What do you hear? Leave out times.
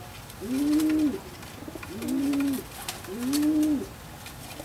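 Domestic pigeon cooing.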